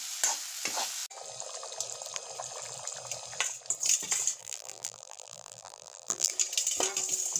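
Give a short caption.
Peas and egg frying and sizzling in a wok over a wood fire, with a metal spatula scraping and knocking against the pan as it is stirred.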